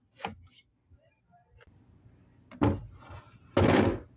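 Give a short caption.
Makeup palettes and containers being set down in a wooden drawer: a string of irregular knocks and clacks.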